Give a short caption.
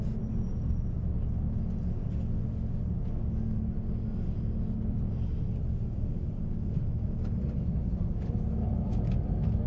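Bus engine and road noise heard from inside a moving bus: a steady low drone.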